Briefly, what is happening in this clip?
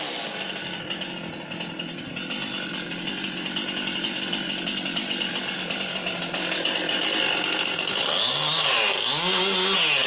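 Chainsaw running at a steady idle.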